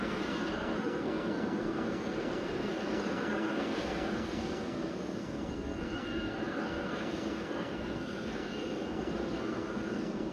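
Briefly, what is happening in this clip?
Air ambulance helicopter running steadily on the ground: a constant turbine whine with several steady tones over a continuous rush of engine and rotor noise.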